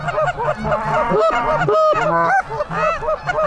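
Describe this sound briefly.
A large flock of Canada geese honking, many overlapping calls at once.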